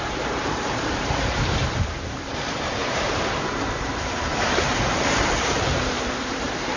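Sea rushing and splashing along the hull of a sailing yacht under way, with wind buffeting the microphone. The wash surges louder a few times, most strongly about five seconds in.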